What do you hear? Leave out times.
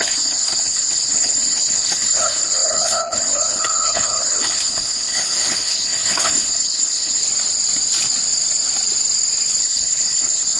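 A steady, high-pitched chorus of insects chirring.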